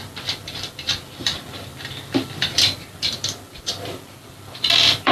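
Screwdriver working a screw out of a switch-mode power supply's metal case: a run of faint, scattered small clicks and ticks, then a louder clatter near the end.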